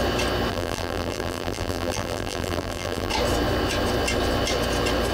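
Small, light metal clicks, two or three a second at an uneven pace, as the gumball machine's metal cap and long metal rod are turned and fitted together by hand; one click a little over halfway through is louder.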